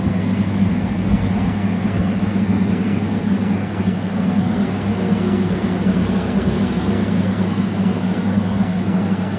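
A steady low hum with a fuzzy noise underneath, unchanging throughout, with no distinct calls or knocks.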